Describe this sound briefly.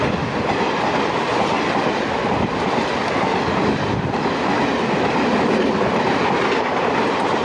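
Express train behind a WAP-4 electric locomotive passing at speed.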